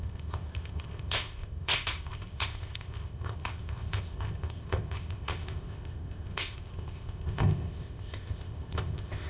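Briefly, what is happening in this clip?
Irregular sharp clicks and taps of a rubber fridge door gasket being pushed and clipped in behind the plastic door liner, with the liner levered forward, over a steady low hum.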